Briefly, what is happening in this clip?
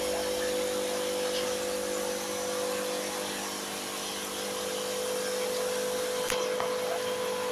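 Steady mains hum of aquarium equipment such as air pumps and filters.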